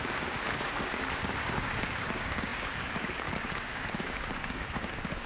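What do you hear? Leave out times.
An outdoor audience applauding while a fireworks display goes off, with the bangs and crackles of the shells mixed into the clapping.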